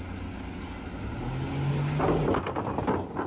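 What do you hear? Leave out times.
Loadmaster rear-loader garbage truck's diesel engine idling.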